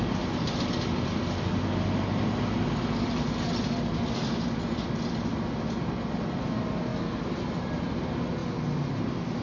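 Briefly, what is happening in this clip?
Scania OmniCity city bus heard from inside the passenger cabin while driving.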